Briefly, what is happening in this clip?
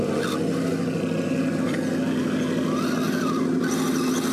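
HG P407 1/10-scale RC crawler's electric motor and gearbox whining as it drives, the pitch falling and rising with the throttle.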